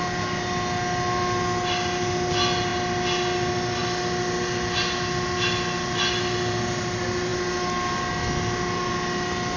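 Steady machinery hum: a constant whine made of several steady tones over a broad hiss, with a few faint short clicks in the middle.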